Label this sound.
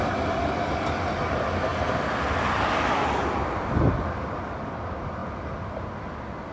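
tram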